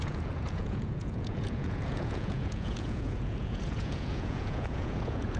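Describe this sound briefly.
Loud, steady wind rush blasting the microphone of a flats boat running fast across open water, with scattered sharp ticks through it; the outboard is buried under the wind.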